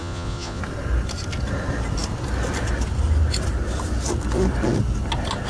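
Scattered light clicks and rattles of an oxygen sensor's wire and plastic clip being worked onto a metal bracket by hand, over a low handling rumble.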